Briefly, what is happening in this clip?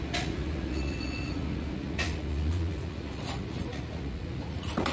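Hard plastic parts of a Yotta BLF198 children's ride-on jeep being handled and fitted: a few sharp clicks and knocks.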